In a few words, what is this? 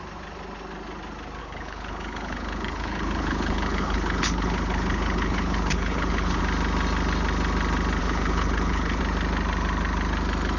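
diesel engine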